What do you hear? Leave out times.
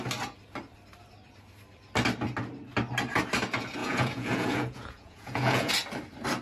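Steel pieces of a homemade bench vise being handled and slid together: clanking and scraping of metal on metal, in several bursts with short pauses.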